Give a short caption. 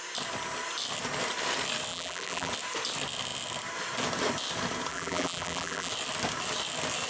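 Electric hand mixer running steadily, its two beaters churning thick cake batter of creamed butter, brown sugar and eggs.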